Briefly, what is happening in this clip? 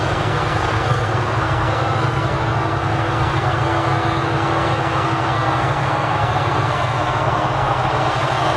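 Claas Jaguar forage harvester running and chopping maize, a steady machine whine over the rush of chopped crop, with the tractor pulling the trailer alongside.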